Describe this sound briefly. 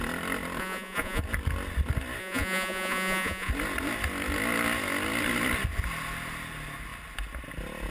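Dirt bike engine revving up and down while ridden over rough, rocky ground, with knocks and clatter from the bike and wind buffeting the microphone.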